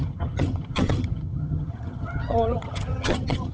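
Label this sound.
shotgun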